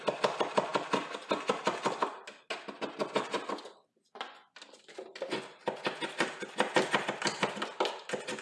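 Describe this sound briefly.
Hand scraper scraping old glue off the wooden stair frame in rapid strokes, in three spells with short pauses between.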